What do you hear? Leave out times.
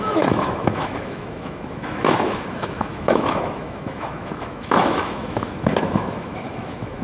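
A tennis rally on a grass court.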